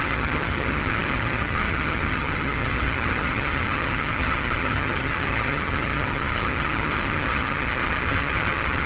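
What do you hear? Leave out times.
Steady rush of wind and road noise while riding a Honda CBF500 motorcycle at speed, as picked up by a helmet-mounted camera, with the engine's drone buried in the rush.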